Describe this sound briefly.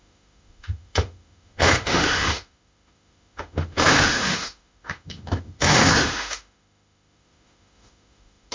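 Cordless drill run in short bursts, backing out screws from the housing of a truck camper's crank lift mechanism.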